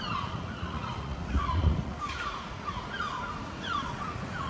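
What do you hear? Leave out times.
Road traffic: vehicles pass by.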